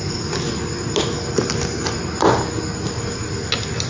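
A few light clicks and knocks of the multimeter's plastic case being handled, the loudest a single sharp knock about halfway through.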